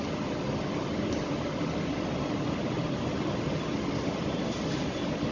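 Steady background hum and hiss with no distinct events.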